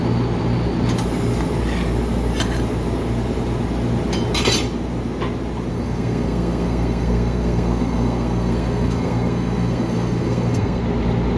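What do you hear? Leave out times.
Metal spatula scraping and pushing frozen ice cream across a chilled steel pan, rolling it up.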